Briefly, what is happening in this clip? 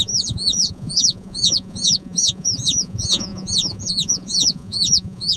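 Newborn chicks peeping.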